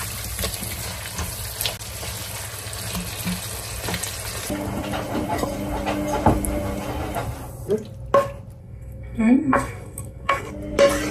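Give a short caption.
Chunks of wild boar meat sizzling loudly in hot oil in a nonstick pan.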